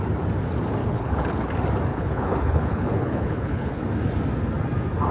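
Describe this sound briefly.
City street ambience: a steady traffic rumble with passers-by talking.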